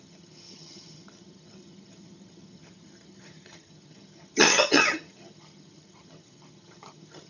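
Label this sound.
cough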